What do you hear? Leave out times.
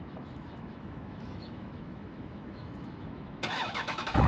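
A 2019 Jeep Grand Cherokee SRT's 6.4-litre HEMI V8 is remote-started from the key fob.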